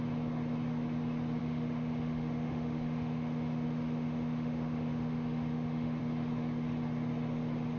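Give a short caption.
Microwave oven running: a steady, unchanging hum.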